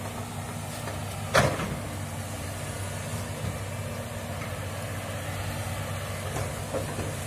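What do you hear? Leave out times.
Komatsu hydraulic excavator's diesel engine running steadily under load while it digs.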